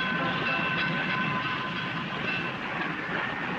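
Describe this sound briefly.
City street traffic noise that starts abruptly.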